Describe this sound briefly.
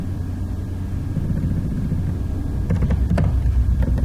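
Typing on a computer keyboard: scattered, irregular keystrokes with pauses between them, over a faint steady low hum.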